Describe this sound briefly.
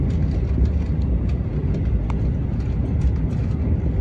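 Cabin running noise of an N700A Shinkansen at speed, a steady low rumble.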